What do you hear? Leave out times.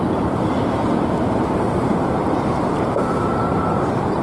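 Steady, distant rumble of a Class 66 freight locomotive's two-stroke diesel engine as the train crawls towards the listener.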